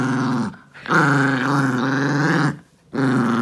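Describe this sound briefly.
Yorkshire terrier play-growling while mauling a stuffed toy.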